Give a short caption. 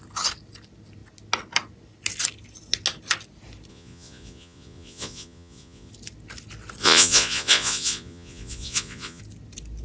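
Hands pulling, stretching and pressing a lump of soft clay, making scattered sticky clicks and crackles in short clusters.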